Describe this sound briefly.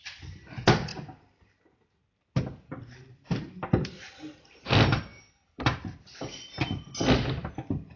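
Car fender being knocked and pushed out from behind through the wheel arch to remove a dent.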